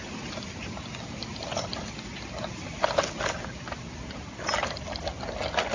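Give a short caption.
Small clicks and knocks from a diecast toy garbage truck being worked by hand, its parts tapping and clattering irregularly several times. A steady low rumble runs underneath.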